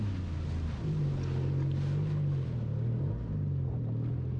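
1100 cc jet ski engine running under way. Its pitch rises about a second in, dips briefly past three seconds, then holds steady, over a rush of wind and water.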